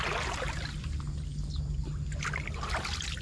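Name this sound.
water splashing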